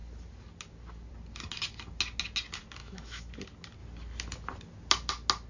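Clicks and taps of a keyboard folio case for an iPad Pro 12.9 being handled and its cover folded: a flurry about one and a half seconds in, then four sharper clicks in quick succession near the end.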